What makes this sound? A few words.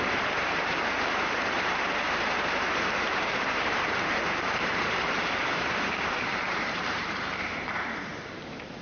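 applause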